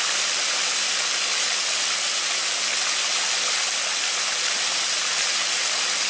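Water sprayed up by two floating pond aerator fountains, 750 W and 250 W, falling back onto the pond surface in a steady splashing rush, with a faint steady low hum underneath.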